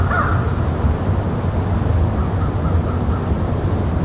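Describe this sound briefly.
A bird calling in the background.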